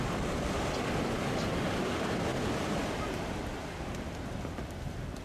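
Surf breaking on the shore: a rush of wave noise that swells about one and a half seconds in and then slowly fades.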